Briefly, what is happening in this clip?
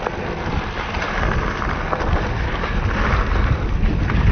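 Mountain bike ridden along a dirt trail: tyres rolling and the bike rattling over the ground, with wind buffeting the camera microphone.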